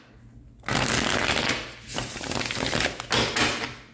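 A deck of tarot cards being shuffled by hand: a dense rush of card rustling starts about a second in, followed by a second, softer stretch of shuffling with a couple of sharp card snaps near the end.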